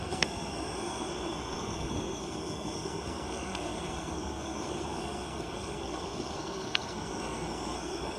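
Steady roar of a propane camp-stove burner, broken by three sharp crackles from a small wood fire.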